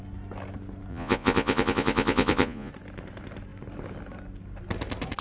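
Paintball marker firing rapid strings of shots, about ten a second: a string of about a second and a half, then a shorter string near the end.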